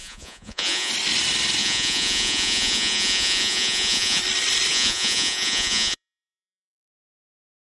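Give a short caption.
Cordless 18 V Black & Decker drill running steadily with a cleaning attachment against a cast-iron valve handwheel, scrubbing off rust.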